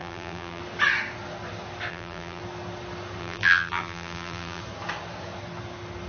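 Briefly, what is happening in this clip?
Pug puppy yapping at a vacuum cleaner: a string of about seven short, high barks at uneven intervals.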